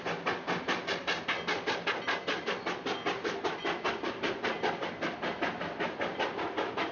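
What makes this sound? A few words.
steam locomotive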